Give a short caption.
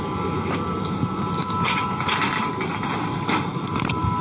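Steady hum of the International Space Station's cabin fans and equipment, with a few thin steady tones. Several knocks and clicks come from someone moving through the modules.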